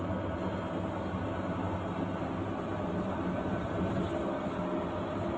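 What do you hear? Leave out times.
Leyland Olympian double-decker bus on the move, heard from inside: its diesel engine and drivetrain running steadily under way.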